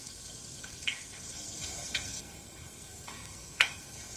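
A few light metallic clinks and taps as steel angle braces and bolts are fitted to the ladder brackets of an all-metal tripod deer stand, the sharpest one near the end.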